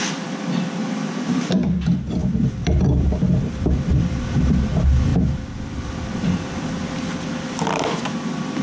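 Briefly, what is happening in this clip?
MIG welder running a continuous bead on a steel bar.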